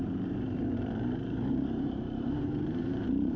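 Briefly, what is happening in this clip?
Off-road dirt bike engine running under changing throttle on a trail ride, heard from the rider's own bike, its note rising and falling.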